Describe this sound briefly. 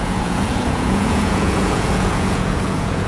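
Road traffic at a busy city intersection.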